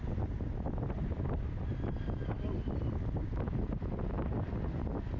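Wind buffeting the microphone of a cyclist riding at speed: a loud, steady low rumble.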